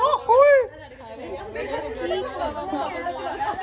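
Several people talking over one another in lively chatter, with one loud voice swooping in pitch in the first second.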